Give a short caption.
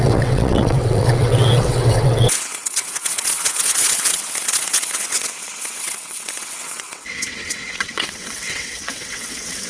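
Traffic noise picked up by a bicycle-mounted camera.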